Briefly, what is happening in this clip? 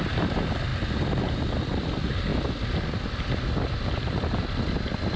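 Loud, steady wind rush on the microphone over the running engine of a motorcycle being ridden at speed, with a faint high whine coming and going.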